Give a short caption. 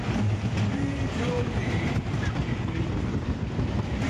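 Steady rumble and rattle of a whip fairground ride car running round its track, heard from on board.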